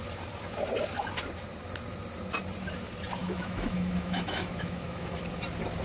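Wood fire crackling in a fireplace, with scattered sharp pops and snaps from the burning logs, the loudest about two and a half seconds in, over a faint low hum.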